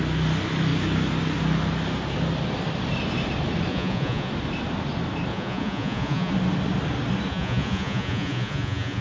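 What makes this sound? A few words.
vehicle engine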